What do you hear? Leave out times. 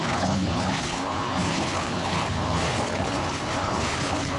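Two two-stroke backpack brush cutters, a Stihl FR 480 and one with a Kawasaki TJ53 engine, running together. Their engine pitch rises and falls as the nylon line cuts through brambles and thorny scrub.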